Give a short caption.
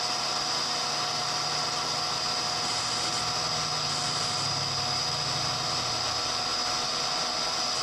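A steady mechanical whir with hiss and several fixed whining tones, like a small motor running without a break.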